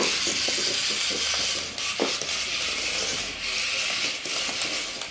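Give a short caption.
Remote-control toy tarantula's small motor and gearbox whirring as it walks, with its legs ticking and scraping on a laminate floor.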